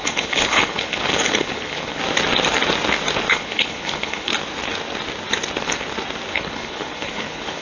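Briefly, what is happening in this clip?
A cat chewing raw meat.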